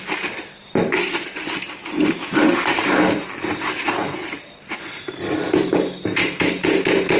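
Brass and steel lathe swarf scraping and rattling in a plastic bucket as a magnetic pickup tool is stirred through it. About 6.2 s in, a quick run of sharp taps, about five a second, as the tool is knocked on the side of the bucket to shake the brass loose from the steel.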